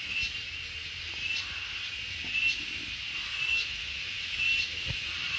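Cicadas calling in chorus: a steady, high, shrill buzz that swells into a brighter pulse about once a second.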